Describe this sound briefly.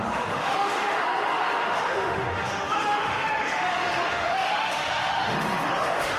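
Futsal ball being kicked and bouncing on a wooden indoor court, with players shouting, echoing around a large sports hall.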